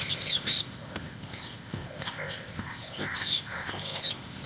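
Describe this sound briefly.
Birds calling outdoors: three long spells of rapid, high-pitched chattering chirps, with a few lower, harsher calls in between.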